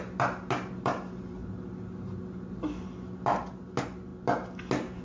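Green seaweed slime being squeezed and poked by hand, giving sharp clicking pops: four about a third of a second apart, a pause of about two seconds, then another run of about five.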